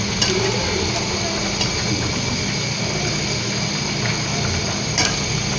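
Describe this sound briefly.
Milk with bay leaves and whole spices simmering in a pot, a steady bubbling over a low steady hum.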